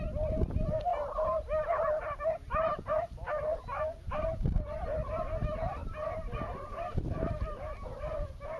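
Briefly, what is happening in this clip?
A pack of beagles baying as they run a rabbit line.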